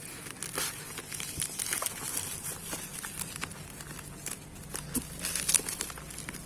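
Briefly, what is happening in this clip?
Plastic bubble wrap crinkling and crackling as hands handle and unwrap a small package. Scattered sharp clicks run through it.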